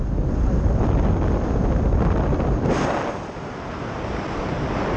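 Freefall wind buffeting the camera microphone during a tandem skydive: a loud, steady rush of noise, easing briefly about three and a half seconds in.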